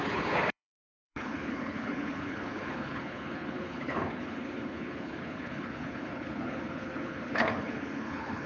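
Komatsu hydraulic excavator's diesel engine running steadily, with a couple of short sharp knocks. The sound cuts out for about half a second near the start.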